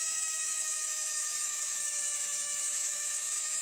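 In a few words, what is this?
electric motor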